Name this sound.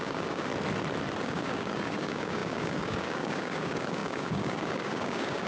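rain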